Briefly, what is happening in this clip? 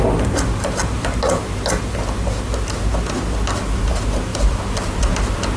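Small precision screwdriver turning a screw into a plastic block, making light irregular clicks and ticks as the screw seats against its nut.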